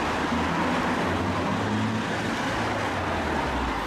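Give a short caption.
Emergency vehicle siren sounding in a fast rising-and-falling yelp.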